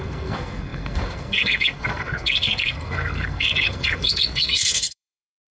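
Budgerigars chirping and chattering in short, busy bursts that come thicker toward the end, then cut off abruptly about five seconds in.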